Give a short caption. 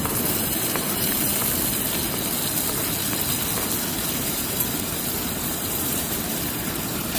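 Steady rushing of a river.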